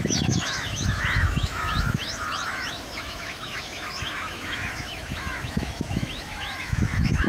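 Birds chirping and calling, many short rising chirps with some harsher caw-like calls. Bursts of low rumbling noise come and go, strongest at the start and again near the end.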